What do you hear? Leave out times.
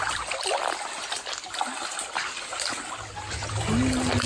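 Feet wading and splashing through a shallow rocky stream, with the water trickling over the stones, in irregular small splashes.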